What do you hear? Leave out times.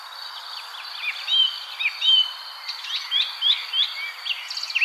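Birds chirping in quick, scattered calls over a steady high-pitched insect-like tone and a soft hiss.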